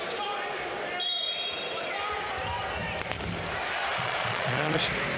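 A handball being bounced on the hard indoor court during play, over the steady din of a large arena crowd.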